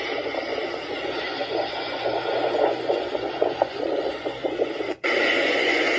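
Steady crackly noise, heard as if played back through a speaker. It drops out for an instant about five seconds in and comes back steadier and brighter.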